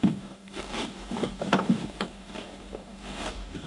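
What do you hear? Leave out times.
Scattered light clicks and knocks, as of objects being handled, over a steady low hum.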